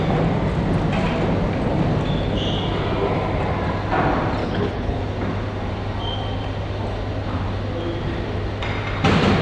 Unterbilk, Düsseldorf, Deutschland - Düsseldorf, Landtag NRW, staircase
At a semicircular staircase inside the Landtag building. The sounds of the lunch preparations from the downhall cafeteria. Some steps up and down the stairs. A group of children.
This recording is part of the exhibition project - sonic states
soundmap nrw - sonic states, social ambiences, art places and topographic field recordings